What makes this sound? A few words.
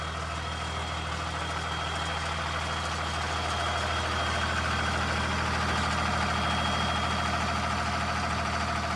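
truck engine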